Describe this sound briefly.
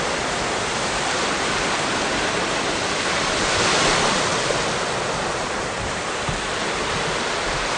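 Small sea waves breaking and washing up a sandy beach right at the microphone.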